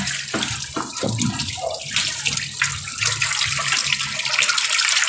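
Water running steadily from a garden hose onto a wet floor, with a few light clicks and scrubbing sounds as a motorcycle's rear mudguard is cleaned by hand.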